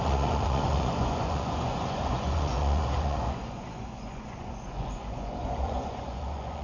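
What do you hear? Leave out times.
Diesel engine of a Ferrovia Circumetnea ADe railcar running with a deep, steady rumble as it moves off hauling three hopper wagons.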